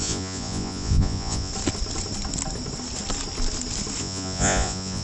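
Insects chirring steadily in a high, even drone, with a single low thump about a second in and a short rustle near the end.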